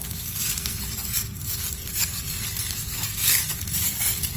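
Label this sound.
paper wrapping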